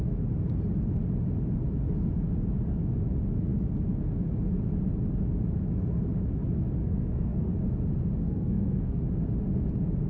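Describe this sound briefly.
Airbus A330-200 heard from inside the economy cabin during the takeoff climb: the engines at takeoff power and the airflow make a steady, loud, deep rumble.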